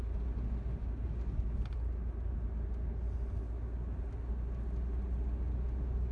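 Steady low road and engine rumble of a car driving on a paved road, heard inside the cabin. There are a few faint ticks, and the deepest part of the rumble drops away at the very end.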